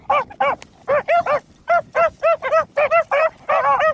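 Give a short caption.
Two young beagle pups baying in quick, repeated, overlapping barks as they trail a rabbit's scent.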